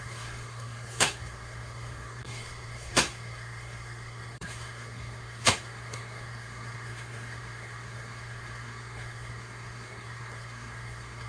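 A steady electrical hum made of several level tones, broken by three sharp clicks in the first half.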